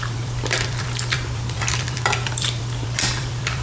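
Small boiled crawfish being handled on a glass platter: scattered light clicks and cracks of shell against shell and glass, the sharpest about three seconds in, over a steady low hum.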